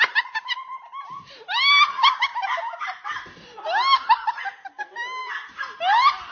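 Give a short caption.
High-pitched laughter in repeated short rising bursts.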